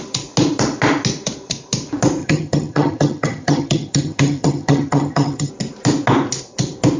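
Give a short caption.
Wooden pestle pounding garlic cloves and green chillies in a stone mortar.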